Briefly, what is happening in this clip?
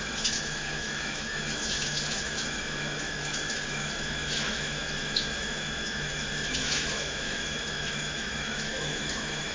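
Handheld shower spraying water over long hair and splashing into a bathtub during a hair rinse: a steady rushing hiss with a thin steady high tone beneath it.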